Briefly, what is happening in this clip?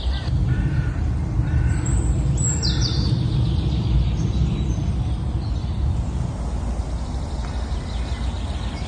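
Outdoor ambience: small birds chirping and singing now and then, with a couple of quick falling trills, over a steady low rumble.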